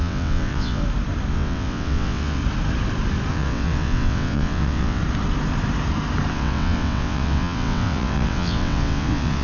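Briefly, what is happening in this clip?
Steady low rumble of a running motor vehicle.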